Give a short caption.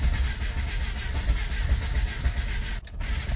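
Rover K-series engine cranking on its starter motor without catching, in several short takes joined by abrupt cuts. It will not fire because the cam timing is 180 degrees out.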